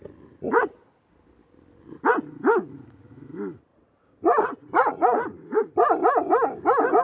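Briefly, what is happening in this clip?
A dog barking loudly in repeated bouts of quick barks, with short pauses between the bouts.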